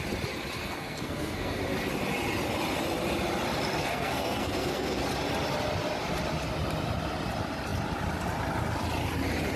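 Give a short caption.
Street traffic: a vehicle passing on the road.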